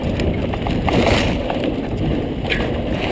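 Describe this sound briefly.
Kona Process 134 full-suspension mountain bike running fast down a dirt singletrack: a steady rush of tyre and air noise, with clicks and rattles from the bike over bumps.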